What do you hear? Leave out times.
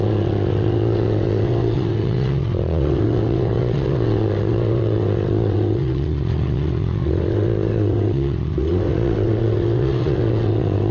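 Racing ATV engine running hard, its revs rising and falling over and over as the quad accelerates and backs off along the trail. Loud and unbroken.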